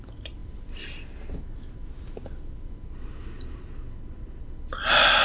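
A man's single long, audible breath about four and a half seconds in, as he smells a fragrance-oil scent strip. Before it there is only faint room tone with a few soft clicks.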